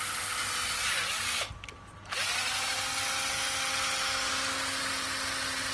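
Ryobi 7.2 V cordless drill running unloaded with a steady motor whine. It stops briefly about one and a half seconds in, then starts again, its pitch rising as the motor spins up and then holding steady.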